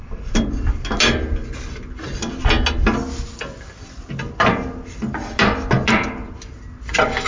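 Uneven metallic clinks and knocks of a wrench and steel parts being worked on a log splitter's lever linkage as a bolt is taken out, some ringing briefly, with a scraping sound near the end.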